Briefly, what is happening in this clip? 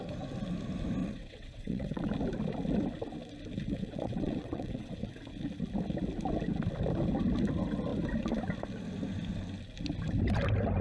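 Scuba diver's exhaled breath bubbling out of the regulator, heard underwater close to the camera.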